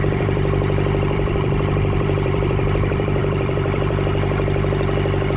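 The stern-mounted motor of a small wooden riverboat running steadily under way: a constant, even engine note with a fast regular pulse.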